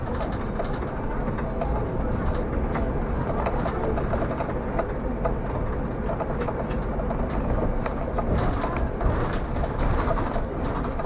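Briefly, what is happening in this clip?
City bus driving along a street, heard from the driver's cab: a steady rumble of engine and tyres with frequent knocks and rattles.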